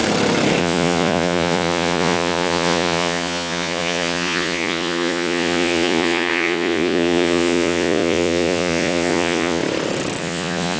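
Go-kart engine running at low speed. Its note falls away about three and a half seconds in, then picks up again and holds steady.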